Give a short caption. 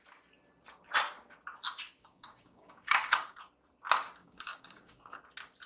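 Small cardboard blind box being opened by hand: flaps scraping and paper crinkling and rustling in many short, irregular bursts.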